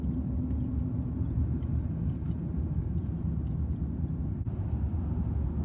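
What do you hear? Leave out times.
A car driving, heard from inside the cabin: a steady low rumble of road and engine noise.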